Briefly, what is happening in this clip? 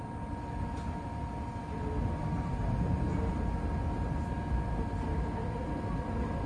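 Hakone Tozan Railway mountain train running on the track.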